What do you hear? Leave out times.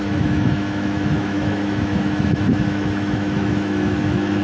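A steady low machine hum.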